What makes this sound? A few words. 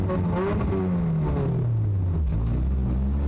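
car engine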